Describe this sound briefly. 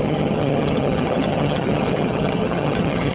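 Car driving on a paved road, heard from inside the cabin: the engine and tyres make a steady hum with a low drone.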